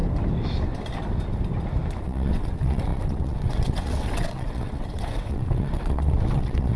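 Mountain bike rolling fast over a rocky dirt trail, wind rumbling on the microphone, with irregular clicks and rattles from the bike over the bumps.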